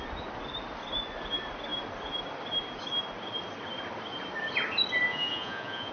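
A small bird calling in a run of short, high chirps, several a second, with a brief falling note partway through, over a steady rush of river water. The background changes abruptly near the end.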